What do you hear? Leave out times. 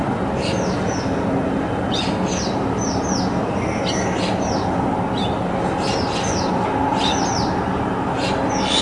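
Small birds chirping over a steady low rumble.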